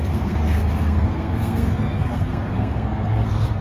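A steady low rumble of background noise with a faint hiss above it, with no clear events.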